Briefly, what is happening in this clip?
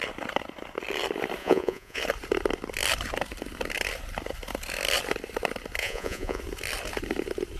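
Ice skate blades scraping and gliding on frozen lake ice, stride after stride.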